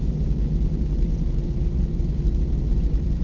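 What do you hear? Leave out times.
Airbus A320 cabin noise while taxiing after landing: a steady low rumble with an even hum from the engines at idle.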